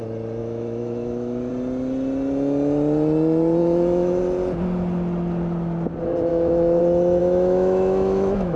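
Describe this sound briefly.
2015 Kawasaki Z800 inline-four with an Akrapovic exhaust, under way: its note rises and falls as the rider opens and closes the throttle, with several sudden steps in pitch at gear changes.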